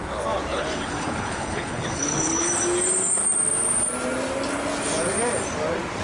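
Street traffic: a motor vehicle drives past, its engine note rising, with a thin high-pitched whine from about two seconds in until near the end.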